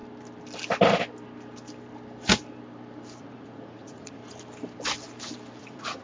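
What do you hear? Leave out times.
Bubble wrap and plastic packaging crinkling and rustling in irregular bursts, with a few sharp crackles and clicks, as hands unpack an item from a cardboard box.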